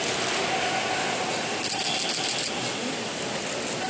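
Steady rumble of crowd and traffic noise at a busy airport kerbside, with a quick run of sharp clicks about two seconds in.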